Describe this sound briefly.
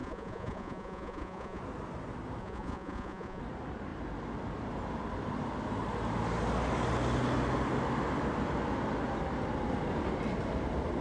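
Electric street trams running on the street tracks amid road traffic.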